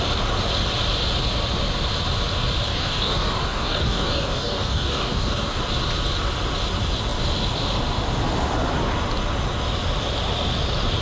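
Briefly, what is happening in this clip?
Steady wind rumble on the camera microphone and tyre noise from a road bike being ridden.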